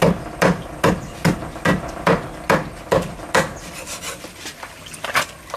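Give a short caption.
Cleaver chopping through raw meat on a thick round wooden chopping block.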